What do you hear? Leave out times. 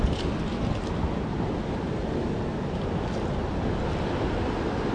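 Steady rush of ocean surf, with wind buffeting the microphone and a few faint crackling ticks.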